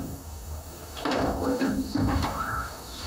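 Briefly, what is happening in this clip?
Light knocks and clatter of an action camera and LED light on their cords being lowered through the filler opening of a steel fuel tank.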